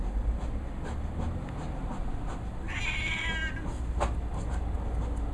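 A cat meows once, a single short, slightly falling call a little past the middle, followed soon after by a brief knock.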